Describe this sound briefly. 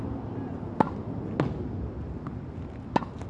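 Tennis ball rallied against a practice wall: a steady run of sharp pops from racket strikes and the ball hitting the wall.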